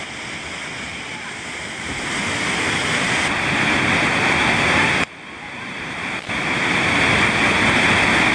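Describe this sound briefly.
Whitewater rapids rushing loudly: a steady wash of churning water.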